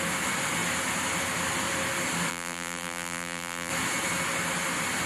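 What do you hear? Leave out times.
Airbus A400M transport's turboprop engines running on the ground with the propellers turning: a loud, steady drone with a whine and several steady tones.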